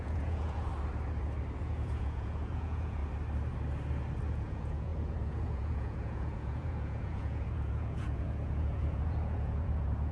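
Chevrolet C8 Corvette's V8 idling steadily, with one faint click near the end.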